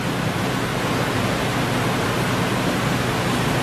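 Steady background hiss of room and recording noise, even throughout, with no distinct sound events.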